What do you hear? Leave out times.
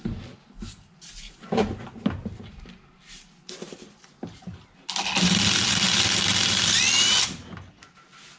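Cordless drill or driver spinning bolts out of a racing transmission's side cover in four bursts, each with a rising motor whine.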